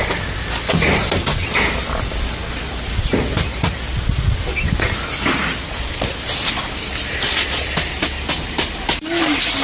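Insects chirring as a steady, even high-pitched drone. Scattered light clicks and knocks fall over it, most of them in the first four seconds.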